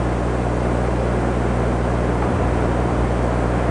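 Steady low electrical hum with a layer of hiss and no other sound: background noise of an old analogue video recording.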